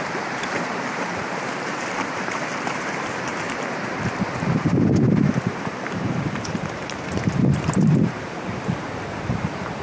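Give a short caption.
Steady rush of a shallow creek running over rocks.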